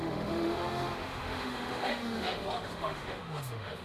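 Audi R8's 4.2-litre V8 engine heard from inside the cabin, pulling under acceleration, with the revs falling near the end.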